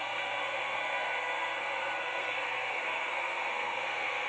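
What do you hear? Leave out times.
Revlon One-Step hair dryer and volumizer, a hot-air round brush, running steadily as it is worked through hair.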